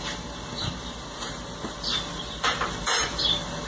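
Kitchenware being handled: two short sharp clinks about half a second apart near the end, in an otherwise quiet room.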